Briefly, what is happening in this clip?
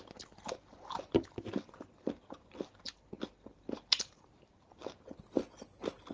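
Close-miked chewing of a raw carrot: a steady run of irregular crisp crunches.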